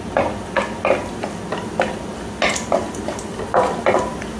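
Cashew nuts frying in ghee in a kadai, stirred and pushed around with a wooden spatula: light, irregular clicks and taps, several a second at times, over a faint background hiss.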